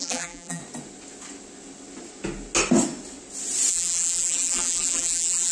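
A few light clicks, then a sharp knock about halfway through. After that, kitchen tap water runs into a stainless-steel sink with a steady hiss.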